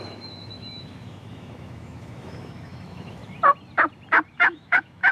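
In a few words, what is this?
turkey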